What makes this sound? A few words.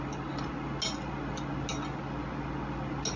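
cutlery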